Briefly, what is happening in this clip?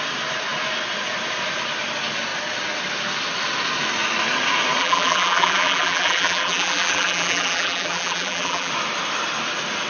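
Model railway train running round the layout: a steady mechanical whirr and rattle of the locomotive's motor and the wagons rolling on the track.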